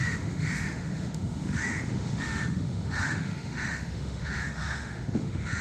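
A crow cawing over and over: about ten short caws at a steady pace of roughly one and a half a second, over a steady low rumble.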